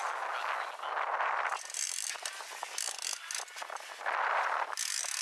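Offshore trolling reel being cranked by hand, its gears and clicker ratcheting in uneven bursts, over a hiss of wind and rushing sea water.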